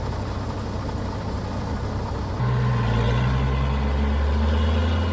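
A heavy vehicle's engine running steadily; a little over two seconds in, its note steps up and it runs louder, holding the higher pitch.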